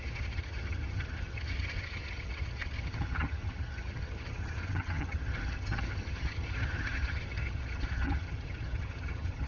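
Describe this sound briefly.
Mountain bike rolling over a rocky dirt trail: tyre noise on gravel under a changing low rumble, with scattered sharp knocks and rattles as the bike hits bumps and stones.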